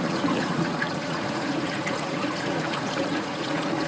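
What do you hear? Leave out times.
Aquarium sump water running and trickling steadily, with small crackles and a faint steady hum underneath.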